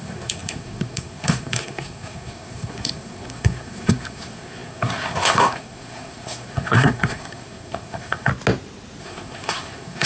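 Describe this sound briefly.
Small tools and smartphone parts handled on a work surface during a screen replacement.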